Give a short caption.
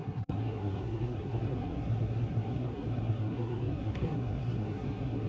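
A steady low rumbling hum, such as a kitchen fan or appliance makes.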